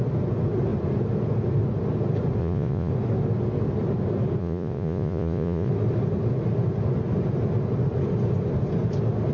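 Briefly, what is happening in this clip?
Cabin noise of a Boeing 777-300ER in cruise at 35,000 feet: a loud, steady, low rush of airflow and the GE90 engines, even throughout.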